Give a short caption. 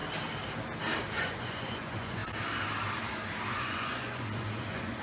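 CNC mirror-glass cutting machine running.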